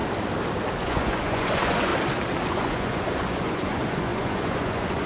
Small pier, Wave
Zoom H6 +Rode NT4